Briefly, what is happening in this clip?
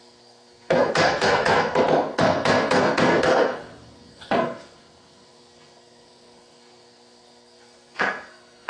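A chisel being struck in runs of rapid light taps, chopping into a wooden drawer front along a scribed line to cut a half-blind dovetail socket.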